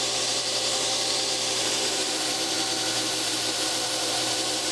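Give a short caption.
Belt grinder running with a steel knife blade pressed against the abrasive belt, grinding loudly and steadily.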